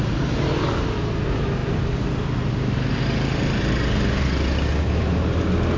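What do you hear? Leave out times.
Motor scooter engine running steadily under way, with wind and road noise on the microphone.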